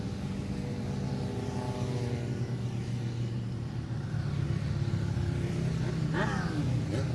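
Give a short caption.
A line of motorcycles riding past one after another, their engines rising and falling in pitch as each goes by.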